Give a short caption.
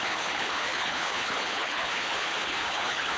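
Shallow rocky stream running over small cascades: a steady rush of water.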